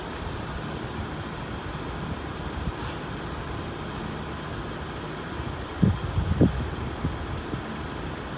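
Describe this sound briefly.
Steady low background rumble of road traffic at a level crossing with the barriers down, with no crossing alarm or train heard.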